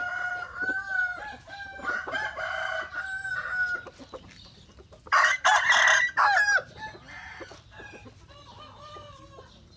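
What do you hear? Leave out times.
Roosters crowing.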